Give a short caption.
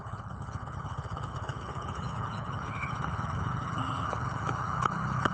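A truck drives past.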